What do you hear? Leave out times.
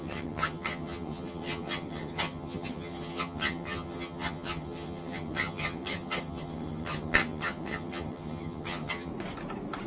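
A tarot deck being shuffled by hand, overhand style.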